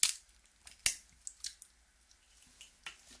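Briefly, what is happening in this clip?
Close-miked eating of steamed snow crab: scattered wet chewing and mouth clicks.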